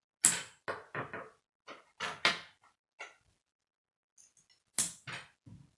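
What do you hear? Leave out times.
Plastic K'nex pieces clicking and clacking as they are snapped together by hand, in short irregular snaps. Parts rattle as they are picked from a pile and set down on a wooden table.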